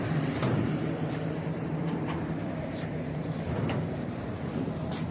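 A steady low hum with scattered short clicks and knocks, the clicks coming more often near the end.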